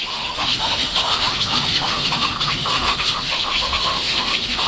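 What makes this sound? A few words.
egret colony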